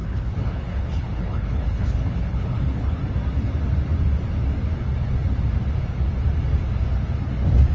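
Steady low rumble of a coach bus's engine and tyres at highway speed, heard inside the cabin.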